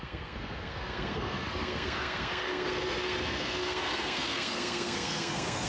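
A four-engine jet airliner on approach with its landing gear down, passing low overhead. The jet engine noise builds and is loudest near the end, with a faint steady whine under it.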